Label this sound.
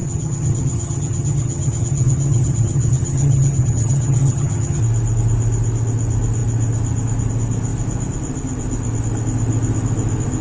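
hum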